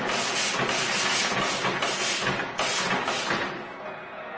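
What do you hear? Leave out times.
Pressurised air hissing.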